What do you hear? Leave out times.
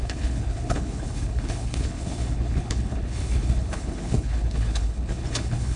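Off-road vehicle's engine running at low speed with a steady low rumble as it crawls over a rough dirt trail, with scattered clicks and knocks throughout.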